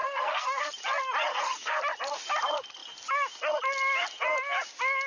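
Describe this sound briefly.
A pack of beagles baying without a break, several voices overlapping in a continuous chorus of drawn-out, arching bawls. This is hounds giving tongue as they run a rabbit's scent track.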